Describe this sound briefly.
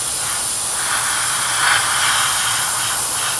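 PS290 airbrush hissing steadily at high air pressure while spraying acrylic primer, with a few brief surges along the way.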